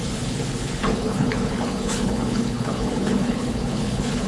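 Water boiling in an aluminium pot on a gas stove, stirred with a red plastic ladle that gives a few light clicks against the pot. The bubbling and stirring get louder about a second in.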